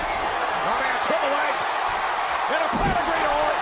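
Televised wrestling audio: steady arena crowd noise with a commentator's voice over it, and a heavy thud in the ring at the start and another about three seconds in.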